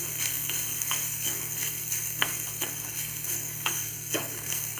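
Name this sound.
frying food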